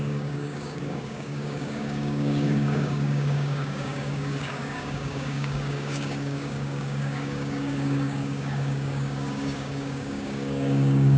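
Honeybees buzzing around an open hive: a steady droning hum that rises and falls, swelling loudest near the end.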